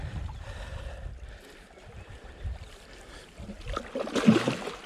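Low rumble of water and wind around a small boat, then scuffing and knocks from about four seconds in as someone shifts about on the boat's deck.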